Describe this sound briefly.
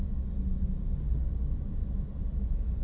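Steady low rumble of engine and road noise heard from inside a moving car's cabin.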